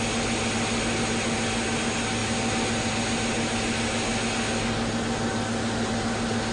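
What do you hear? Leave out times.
Concrete paving machinery running: a steady, unchanging mechanical drone with a constant hum.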